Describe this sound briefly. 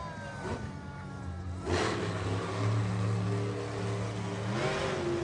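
Monster truck's supercharged V8 revving hard in three bursts.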